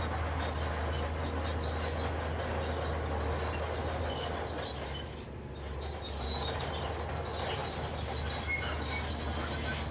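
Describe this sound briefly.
Heavy construction machinery working: a steady diesel rumble with metallic squealing and clatter.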